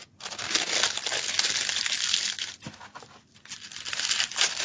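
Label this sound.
paper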